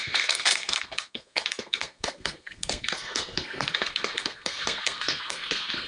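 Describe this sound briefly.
Footsteps crunching on gravel-filled timber steps while climbing: a dense, irregular run of sharp crackles and clicks.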